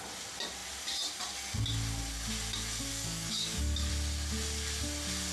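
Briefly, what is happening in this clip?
Steel spatula stirring and scraping onions and spices frying in oil in an iron kadai: repeated scrapes and clinks of metal on the pan over a sizzle.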